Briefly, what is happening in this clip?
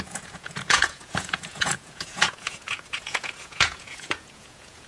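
Handling noises of a vintage Tonka Volkswagen Beetle toy being taken apart by hand: scattered clicks, taps and scrapes of its metal and plastic parts.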